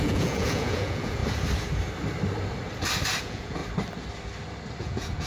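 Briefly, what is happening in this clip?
Diesel passenger train pulling away.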